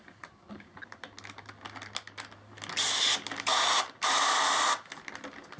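A plastic zip bag crinkling and clicking as it is handled, then a few short hissing spurts of carbon monoxide test gas sprayed through a thin tube into the bag, about two and a half to four and a half seconds in.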